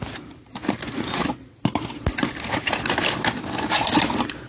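Crinkling and rustling of a cardboard toy box and plastic wrapping being handled and slid apart, in irregular strokes with small clicks and a sharp tap about two seconds in.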